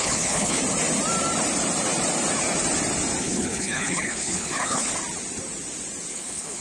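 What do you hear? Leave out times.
Small waves washing up over a sandy beach close to the microphone.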